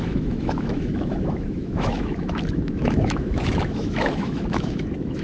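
Steady wind rumble on the microphone aboard a small boat at sea, with water slapping against the hull a few times.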